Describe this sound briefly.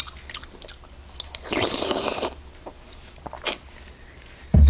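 Close-up eating sounds of a person biting and chewing watermelon hwachae, a watermelon fruit punch: wet, crunchy mouth noises with scattered sharp clicks.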